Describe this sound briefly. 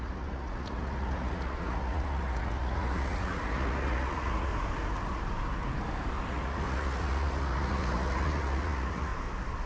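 Road traffic heard from a moving bicycle: a steady hiss of traffic that swells and fades a few times as vehicles pass, over a constant low rumble of wind on the microphone.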